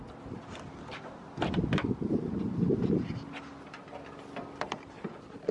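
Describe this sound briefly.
Handling noise as a Jeep Wrangler TJ's hood is unlatched and lifted: an irregular run of clicks and knocks with stretches of rustling in between.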